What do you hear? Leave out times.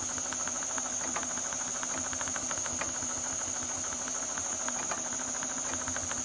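Richpeace computerized leather sewing machine stitching leather.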